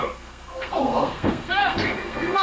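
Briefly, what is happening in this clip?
Several sharp slaps or thuds on a wrestling ring's mat during a pinfall, mixed with children's voices calling out from ringside.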